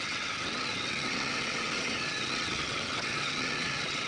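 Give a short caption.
Small off-road engine heard from on board, running under load and revving up and down with the throttle on a rough dirt trail.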